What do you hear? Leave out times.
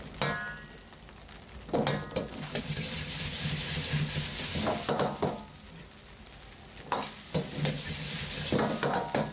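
Egg fried rice sizzling in a wok over high heat as a metal ladle strikes and scrapes the wok over and over, each strike ringing briefly.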